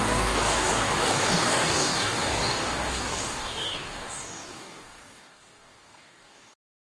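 Running water with short, high bird chirps over it, fading away steadily until it stops near the end.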